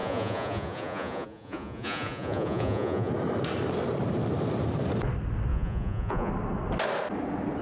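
Skateboard wheels rolling on a smooth concrete floor, with several sharp clacks of the board striking the ground; the loudest clack comes near the end.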